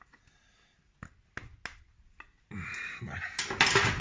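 A few light, sharp metallic clicks spread over about two and a half seconds as a bushing is worked by hand over a Harley-Davidson Sportster's crankshaft end into its oil seal, a tight fit.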